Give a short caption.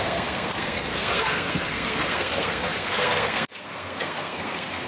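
Heavy rain falling steadily, with water running and dripping, as floodwater rises into a room.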